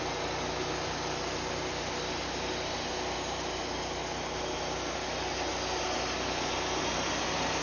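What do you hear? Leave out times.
Wood-Mizer portable bandsaw sawmill sawing a board off a log: the engine runs under load while the band blade hisses steadily through the wood.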